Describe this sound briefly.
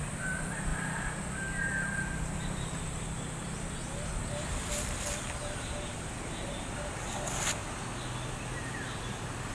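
Rural outdoor ambience: scattered bird calls, a few short chirps and a quick run of repeated notes, over a steady high thin whine and a low steady hum.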